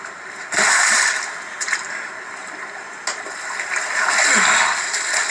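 Water splashing and sloshing as a man thrashes and struggles up out of shallow water, heard from a television soundtrack recorded off the screen. A loud splash comes about a second in and a second surge of splashing around four and a half seconds in.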